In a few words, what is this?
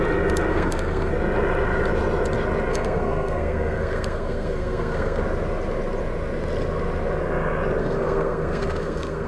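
engine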